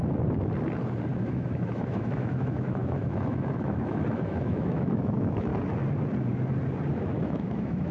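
Wind buffeting the microphone over the steady hum of a vehicle's engine driving along at a constant speed.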